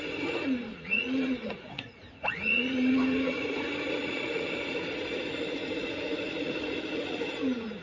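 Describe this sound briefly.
Russell Taylors electric stand mixer motor running with its beaters spinning in the steel bowl.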